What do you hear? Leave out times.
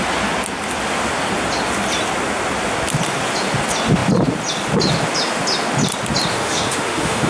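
Dry fireweed (rosebay willowherb) stalk being stripped and pulled apart by hand, with rustling and small crackles and snaps of dry plant fibre.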